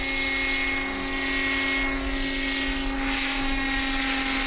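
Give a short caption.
Electric-powered 1:7 scale RC Bell 230 helicopter in flight with its 1800 mm main rotor.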